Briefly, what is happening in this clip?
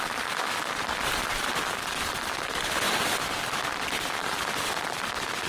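Heavy rain falling steadily: a dense, even hiss of countless drops striking surfaces.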